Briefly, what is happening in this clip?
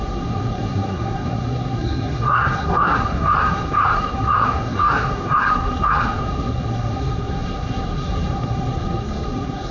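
A crow cawing.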